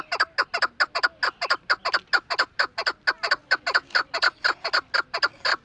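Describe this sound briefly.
Male chukar partridge calling.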